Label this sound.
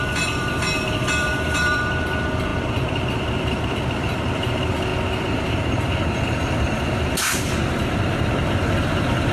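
train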